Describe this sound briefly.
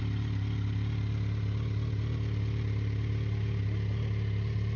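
2012 BMW K1300R's 1,293 cc inline-four idling through a full-system Akrapovic titanium exhaust.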